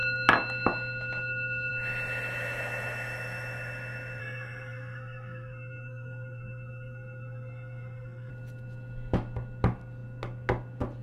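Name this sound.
singing bowl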